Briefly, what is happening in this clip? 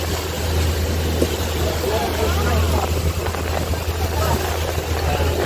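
A tour boat's engine drones steadily under the rush and splash of its wake along the hull, with wind buffeting the microphone.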